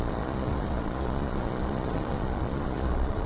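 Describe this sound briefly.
Steady car cabin noise while driving on a snow-covered road.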